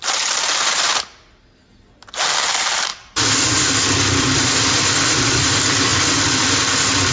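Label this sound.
power tools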